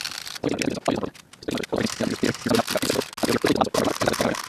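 Aerosol DeoxIT contact cleaner sprayed in short hissing bursts through its straw nozzle into a stereo receiver's toggle switches, mixed with the switch levers being flipped back and forth rapidly to work the cleaner into the contacts.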